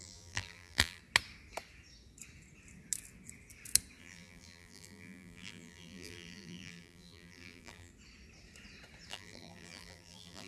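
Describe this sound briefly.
Woodland birds chirping faintly against a low outdoor background, broken by scattered sharp knocks and snaps.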